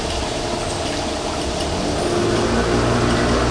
Frog at the Comma Restaurant - Frog at the Comma Restaurant, XienDian Town
XienDian Town is in the south of Taipei City. This restaurant is away from the final station of MRT XienDian line.